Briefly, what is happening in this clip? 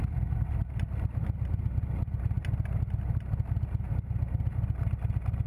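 Harley-Davidson Street Glide's V-twin engine running steadily at low speed.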